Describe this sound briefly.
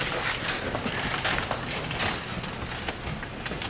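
Rustling, shuffling and chair noise of a group of people sitting down.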